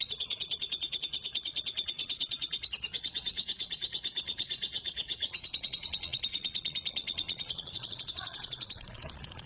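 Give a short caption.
Songbird tutor recording: one long, very fast, high-pitched trill at a steady pitch.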